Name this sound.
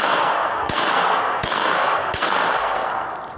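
gunshot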